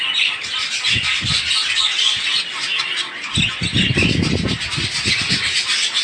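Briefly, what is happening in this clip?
A flock of budgerigars chattering and squawking continuously in a wire-cage aviary.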